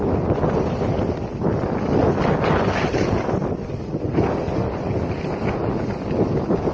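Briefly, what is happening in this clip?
Wind rushing over a phone's microphone during a downhill ski run, mixed with the hiss of skis sliding on snow; the rush rises and falls in swells.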